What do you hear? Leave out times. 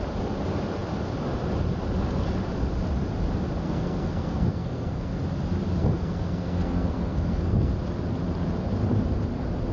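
Heavy wind buffeting the microphone over breaking surf, with a boat engine's low drone wavering through it as the SAY 42 sport boat runs through rough, breaking waves.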